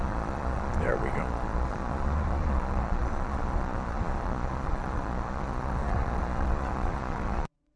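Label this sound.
background noise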